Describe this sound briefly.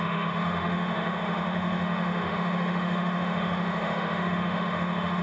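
Steady motor and propeller buzz of a DJI Phantom quadcopter, picked up by the camera riding on it. The pitch shifts slightly as the drone manoeuvres.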